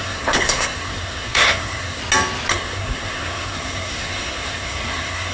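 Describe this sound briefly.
Metal slotted spoon clinking and scraping against a stainless steel sauté pan as vegetables are stirred in broth.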